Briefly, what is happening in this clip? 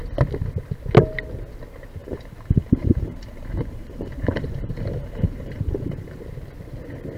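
Muffled underwater rumble of water moving past a camera housing during a spearfishing dive, with scattered small clicks and knocks.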